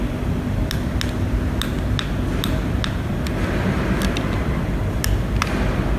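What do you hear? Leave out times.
Buttons on a small handheld wireless remote control being pressed over and over.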